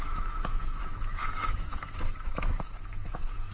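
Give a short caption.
Bicycle riding at speed: a steady rumble of wind and road vibration on the microphone, with frequent sharp knocks and rattles over bumps and a steady thin whine throughout.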